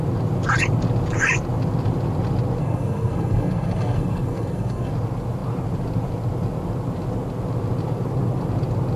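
Steady low road and engine drone inside a moving vehicle's cab, with two brief high squeaks a little under a second and about one and a half seconds in.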